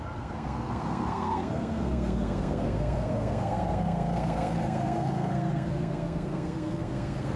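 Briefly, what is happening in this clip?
Street traffic.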